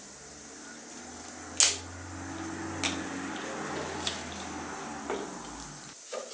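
Small metal clicks and light scraping as the brass pump tube and spring of an old hand oiler are worked apart by hand. There are four clicks, the sharpest about two seconds in.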